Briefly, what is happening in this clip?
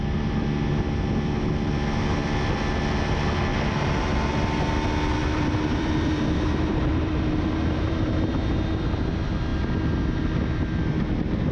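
Yamaha YZF-R3's parallel-twin engine, with a LeoVince LV10 exhaust, running steadily at high rpm at about 85 to 97 mph, its pitch drifting slightly as speed changes. Heavy wind rush on the bike-mounted microphone runs underneath.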